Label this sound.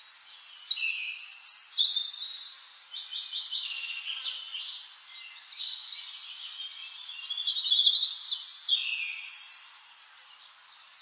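bird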